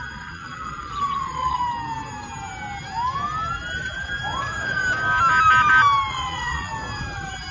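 Several emergency-vehicle sirens wailing at once, their pitches rising and falling out of step with one another, louder around the middle, over a low rumbling background noise.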